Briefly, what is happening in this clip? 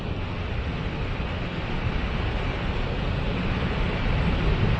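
Steady roar of rushing, falling water from a large waterfall, heaviest in the low rumble.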